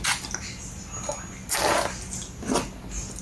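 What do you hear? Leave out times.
Close-up eating sounds of a person eating crab and rice with her hands: irregular wet clicks and smacks of chewing and picking meat from the shell.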